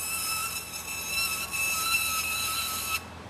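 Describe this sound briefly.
Fiber laser marking machine cutting a pattern out of thin metal sheet: a steady high-pitched whine with a ladder of overtones, wavering slightly as the beam traces the shape.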